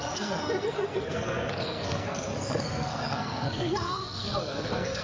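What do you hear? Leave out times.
A basketball being dribbled on a hardwood gym floor, the bounces echoing in a large hall, under indistinct shouts and chatter from players and onlookers.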